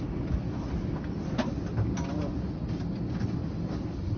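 Steady low rumble inside the cabin of a parked Airbus A321 airliner, with scattered light clicks and knocks.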